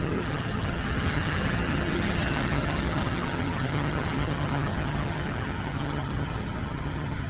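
Road traffic going by on a city street: vehicle engines and tyre noise as a steady low rumble.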